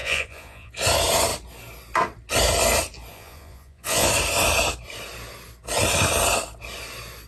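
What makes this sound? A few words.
noodle slurping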